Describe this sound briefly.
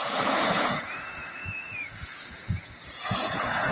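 Small sea waves washing in on a pebble shore.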